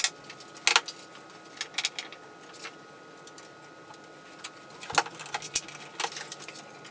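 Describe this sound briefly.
Workshop assembly sounds: clicks, knocks and rattles of bar clamps, tools and pine boards being handled while a wooden bench frame is put together.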